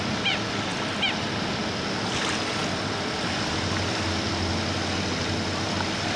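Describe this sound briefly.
Boat engine running steadily at the lakeshore.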